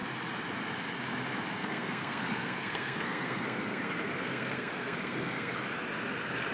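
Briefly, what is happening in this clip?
Steady rushing outdoor ambience with no distinct events.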